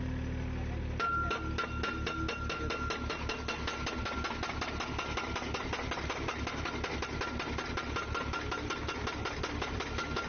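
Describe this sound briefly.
Hydraulic guardrail pile driver hammering a steel crash-barrier post into the ground. The machine's engine is running.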